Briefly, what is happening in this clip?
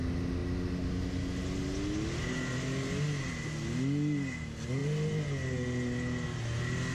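Can-Am Maverick X3 Turbo side-by-side's three-cylinder turbo engine running under load through mud and water: a steady drone.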